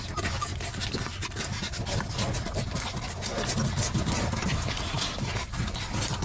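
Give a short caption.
A litter of puppies nursing from their mother dog, with rapid, irregular wet sucking and smacking clicks over a steady low rumble.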